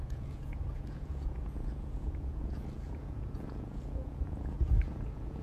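A domestic cat purring steadily, with one low thump about four and a half seconds in.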